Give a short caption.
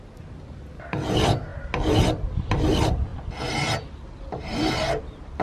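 A flat metal file rasped back and forth across a knife's bronze and walnut handle clamped in a vise.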